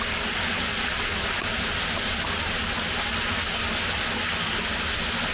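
A raccoon feeding at close range: a few small clicks of its eating, one sharper click about one and a half seconds in, over a steady hiss.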